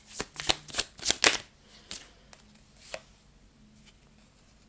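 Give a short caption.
A deck of tarot cards being shuffled by hand.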